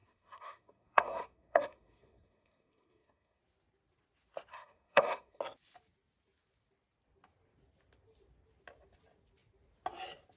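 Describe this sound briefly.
Knife chopping raw meat on a wooden cutting board, in short bursts of sharp strokes with pauses between. In the last part, faint light scraping of a small knife peeling a potato.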